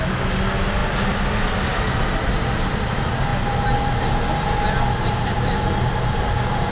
Lille-Centre, Lille, Frankrijk - Metro trip Lille
I chose Gare Lille Flandres as the location of this recording because the biggest opart was recorded there. But to be precise, it a trip from (Metro 1) Rihour to Gare Lille Flandres and (Metro 2) from Gare Lille Flandres to Gare Lille Europe.
Lille, France, 21 August 2016, 16:30